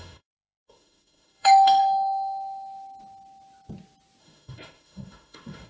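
A doorbell chime strikes a single ringing tone that dies away over about two seconds. A couple of seconds later footsteps start across the floor, about two a second.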